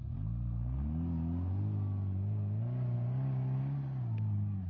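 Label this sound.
4x4 engine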